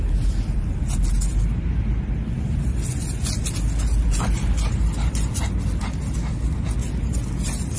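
Dry fallen leaves and grass crackling and rustling underfoot in short irregular crunches, over a steady low rumble.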